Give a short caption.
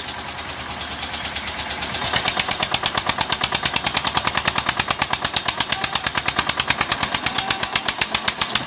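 Eicher tractor's diesel engine chugging with rapid, even exhaust beats, labouring under load as it hauls a sand-laden trolley up out of a pit.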